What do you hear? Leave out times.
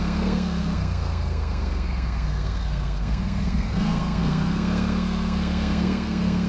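Off-road vehicle engine pulling at low speed, its note rising and falling again and again as the throttle is opened and eased off.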